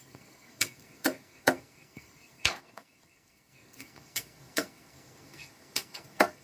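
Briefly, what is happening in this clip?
Machete chopping and trimming split bamboo strips.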